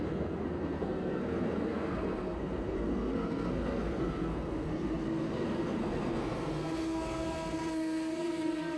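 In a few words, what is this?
passenger train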